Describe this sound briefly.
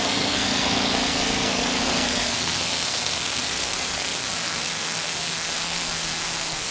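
Twin-engine modified pulling tractor running flat out as it drags the brake sled down the track, a loud dense engine noise.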